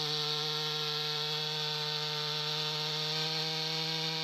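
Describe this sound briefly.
Stihl two-stroke chainsaw cutting through a teak log.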